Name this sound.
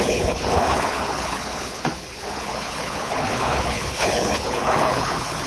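carpet extractor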